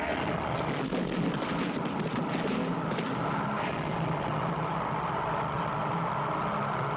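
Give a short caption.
Action-film fight soundtrack.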